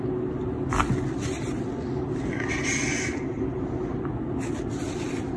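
A draw on a JuggerKnot Mini single-coil RTA fired at 65 W: a faint airy hiss of air pulled through the wide-open airflow, swelling near the middle, with a small click about a second in.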